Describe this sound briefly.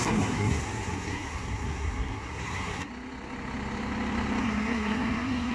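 Mack MRU front-loader garbage truck's diesel engine running steadily as the truck pulls away.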